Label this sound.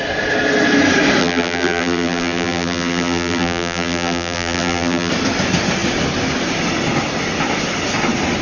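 freight train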